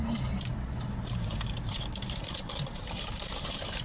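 Eating sounds close to the microphone: chewing, with crinkling of a paper fast-food bag, heard as a rapid run of small crackles and clicks.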